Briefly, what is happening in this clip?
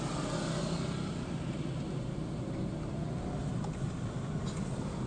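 Steady cabin noise of a Mitsubishi car being driven, heard from inside: low engine and road rumble.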